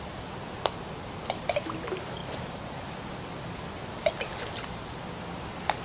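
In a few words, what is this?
water drip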